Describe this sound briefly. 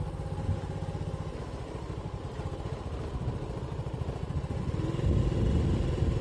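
Small motorcycle engine running at low riding speed, heard from the rider's seat over a low rumble.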